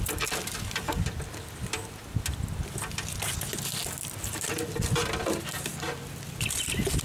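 Irregular clicks, crackles and rustles of an old, tape-wrapped wiring harness being handled and pulled apart by hand, over a faint steady low hum.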